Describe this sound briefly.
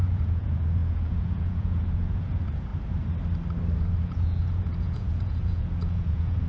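Steady low rumble of road traffic.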